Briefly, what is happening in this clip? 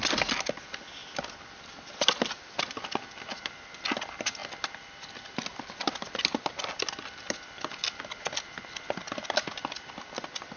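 A hedgehog's claws clicking and tapping on the hard plastic floor of a storage bin as it scurries about, a quick irregular patter with a few louder knocks.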